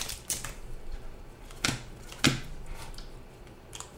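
Football trading cards being handled and sorted by hand: faint slides of card stock with four or so light clicks as the cards tap together.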